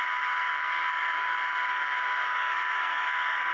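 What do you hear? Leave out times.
Transistor radio speaker of a 1967 Zenith Royal 51 playing a steady test tone over hiss, the modulated 455 kHz signal from a signal generator fed in for AM IF alignment.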